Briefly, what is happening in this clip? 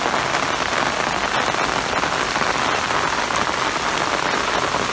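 Steady rain falling on a jute field, an even hiss of drops on the leaves and wet ground.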